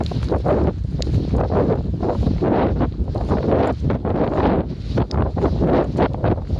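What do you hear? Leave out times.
Wind buffeting an outdoor handheld microphone: steady low noise with irregular gusts.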